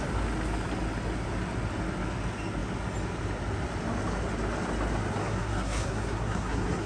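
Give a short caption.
Diesel engines of heavy earthmoving machinery running steadily, with a strong low rumble and occasional brief clanks.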